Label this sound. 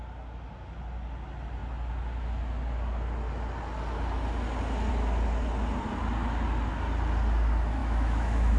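vehicle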